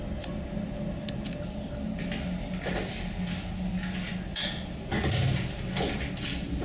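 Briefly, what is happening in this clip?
Steady low hum.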